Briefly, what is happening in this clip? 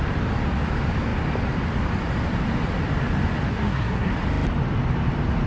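Steady rumble of city road traffic, even and unbroken, with no bird calls standing out.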